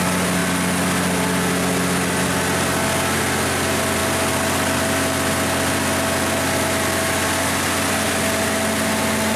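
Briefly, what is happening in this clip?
Cummins NTA855-G3 turbocharged six-cylinder diesel engine of a 350 kW standby generator set running steadily at its governed 1800 rpm, heard close with the enclosure doors open.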